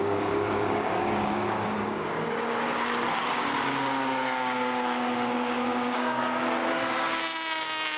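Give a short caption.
Engines of several Porsche sports cars lapping a race circuit. The overlapping engine notes rise and fall continuously as the cars accelerate, lift off and pass.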